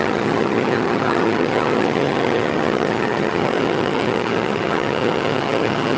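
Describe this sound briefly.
An R160A subway train pulling into an underground station and running along the platform: a steady, loud rumble of wheels on rails with a low hum.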